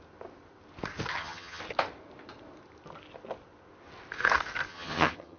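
Gloved hands handling shredded boiled pork skin and minced pork in a plastic tub: a few soft, wet squishes and rustles, the loudest about one and a half seconds in and around four and a half seconds in.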